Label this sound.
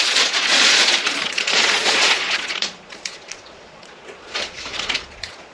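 packaging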